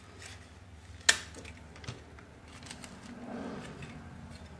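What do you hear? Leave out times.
Scattered clicks, taps and light rustles of hands handling painting supplies around a canvas on a plastic-covered table.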